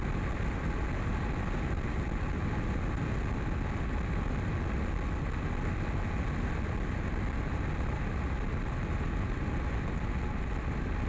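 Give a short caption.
Light airplane's piston engine and propeller running steadily, with wind rushing past a camera mounted on the outside of the airframe.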